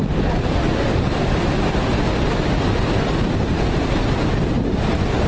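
Steady roar of the Iguazu Falls' cascading water, a dense, even rush, with wind noise on the microphone.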